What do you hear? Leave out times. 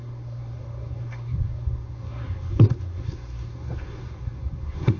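Seasoning shaker rattling in short shakes over steaks on a plastic cutting board.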